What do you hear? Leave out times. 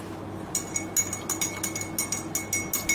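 A teaspoon clinking against a cup while stirring tea.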